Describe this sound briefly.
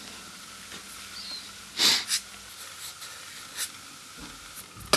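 Marker pen scratching and squeaking on a ping-pong ball in short strokes, with light plastic clicks as the ball is handled.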